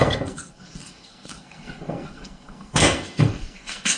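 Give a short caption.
Metal tools and engine parts being handled during a small pit bike engine teardown.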